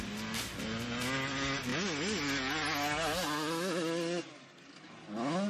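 Small dirt bike engines revving, the pitch climbing and dropping with the throttle and gear changes. The sound falls away briefly near the end, then another bike revs up sharply.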